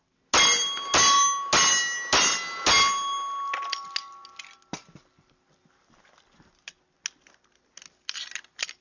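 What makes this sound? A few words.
pistol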